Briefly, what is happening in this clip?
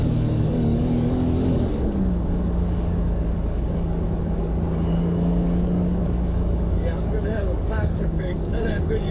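Turbocharged 2JZ-GTE straight-six of a 1996 Lexus SC300, heard from inside the cabin, pulling hard through the gears.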